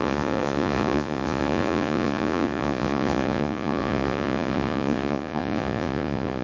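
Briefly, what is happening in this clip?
ČD class 242 electric locomotive hauling passenger coaches past, with a rumble of wheels on rails and clicks over the rail joints.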